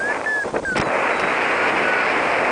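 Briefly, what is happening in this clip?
Wind rushing over a head-mounted camera's microphone during a paraglider flight, a steady rushing noise.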